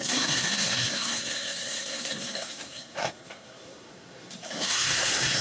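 Industrial straight-stitch sewing machine top-stitching crinoline onto satin fabric, in two short bursts of stitching about four seconds apart. A brief knock comes between them.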